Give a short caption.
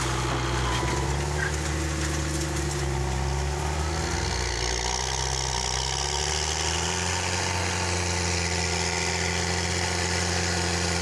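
Caterpillar Challenger MT765B tracked tractor's diesel engine running steadily under load while it pulls a disc harrow through stubble. The engine note dips and recovers several times.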